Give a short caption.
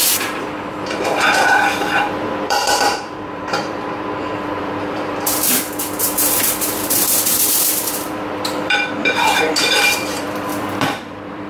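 A spatula scraping and clattering against a metal cooking pot as seasoned potato wedges are stirred and tipped out onto a foil-lined baking tray, irregular knocks and scrapes throughout. The pot rings briefly a couple of times.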